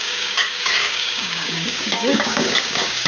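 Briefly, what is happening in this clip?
Beef shank pieces with chopped onions and peppers sizzling in an aluminium pot, with a steady hiss throughout.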